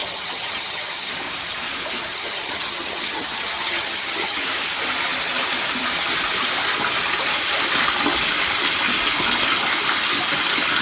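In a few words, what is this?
spring water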